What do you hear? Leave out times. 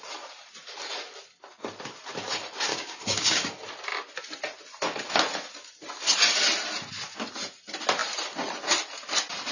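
Hands handling and pressing a curved foam-sheet fuselage skin onto XPS foam formers: irregular rubbing, scratching and creaking of foam with light taps against the work mat.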